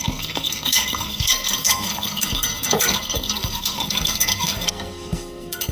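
Wire whisk beating milk with cornstarch and sugar in a stainless-steel saucepan: rapid scraping and clinking of the wires against the pan and frothy splashing, dying away about four and a half seconds in.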